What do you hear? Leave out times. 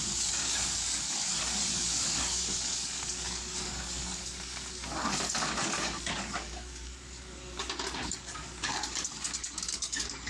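Tracked excavator's diesel engine running steadily while brick and concrete rubble crashes and clatters down as a building is demolished.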